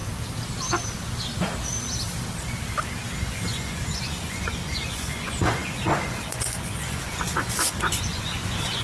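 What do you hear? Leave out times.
Backyard hens clucking softly as they forage, with scattered short high chirps and a few sharp clicks, over a steady low hum.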